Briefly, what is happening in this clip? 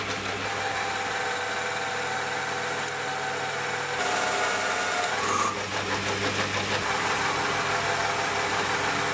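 Hafco AL250G metal lathe running while a carbide-insert tool turns down the outside of a steel bar, with the steady motor and spindle noise under the cut.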